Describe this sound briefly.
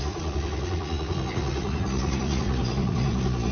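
Air compressor running steadily, feeding a paint spray gun whose air hisses as it sprays.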